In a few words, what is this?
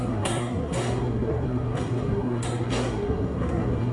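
wrench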